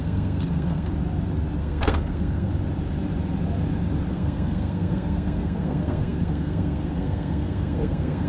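Steady low engine rumble that runs without a break, with one brief sharp noise about one and a half seconds in.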